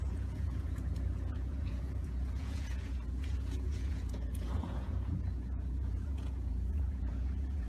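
Safari game-drive vehicle's engine idling steadily, a low even rumble.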